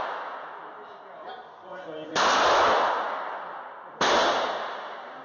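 Handgun shots on a shooting range: two shots about two seconds apart, each ringing out in a long echo.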